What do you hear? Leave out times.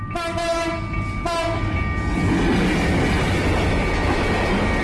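Passenger train's locomotive horn sounding as it approaches: a string of short blasts.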